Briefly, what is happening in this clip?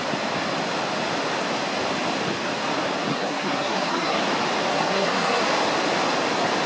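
Ocean surf breaking on a beach.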